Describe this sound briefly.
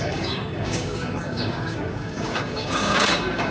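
Outdoor street ambience of indistinct chatter from passersby.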